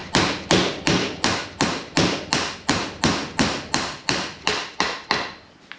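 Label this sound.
mallet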